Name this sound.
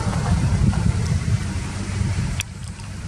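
wind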